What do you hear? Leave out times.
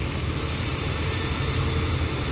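Diesel-electric locomotive of the SRT's QSY class approaching.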